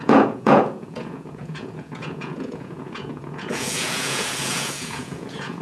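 Two sharp clinks of a ceramic cup set down on the metal top of a Gaggia Classic Evo espresso machine. About four seconds in comes a short hiss of steam from the machine's steam wand, lasting about a second and a half.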